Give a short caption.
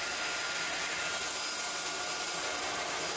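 Dyson Small Ball upright vacuum cleaner running at full speed with a steady high whine, on test after reassembly with an air leak still present, which the repairer traces to the internal hose.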